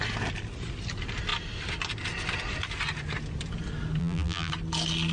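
Eating in a parked car: chewing and irregular small clicks and scrapes of food packaging and utensils being handled, over a low steady rumble. A low steady hum joins about four seconds in.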